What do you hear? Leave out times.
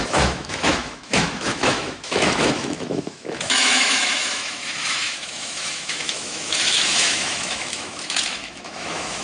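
Plastic sacks of dried beans dropped one after another onto a pile on a tiled floor, a quick run of thuds.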